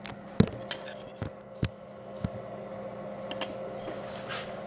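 Parmigiano Reggiano being grated on a flat metal hand grater: several sharp taps and knocks of the grater in the first couple of seconds, then soft rasping strokes of cheese on the blades. Under it runs a steady hum from the rotating countertop pizza oven.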